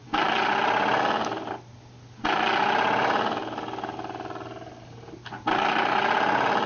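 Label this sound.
door stopper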